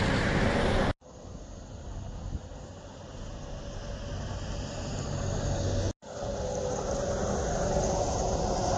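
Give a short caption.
Jet airliner noise.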